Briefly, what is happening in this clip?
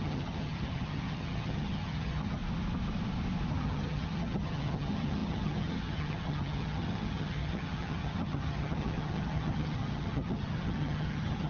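Steady rushing of wind on the microphone with rolling road noise from a bicycle moving at speed, with a few faint knocks.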